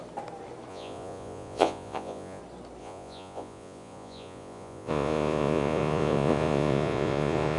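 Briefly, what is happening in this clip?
A run of sharp clicks and clunks as the fuel nozzle is hung back on the pump and the motorcycle's filler cap is snapped shut.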